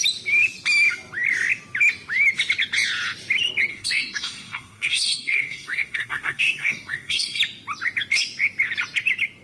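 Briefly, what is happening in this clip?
Small pet parrots chirping and chattering.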